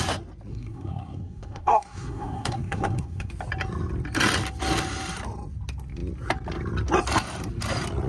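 Cordless impact wrench hammering on a wheel's lug nuts in several short rattling bursts, about half a second each, with clicks of the socket and wrench between them.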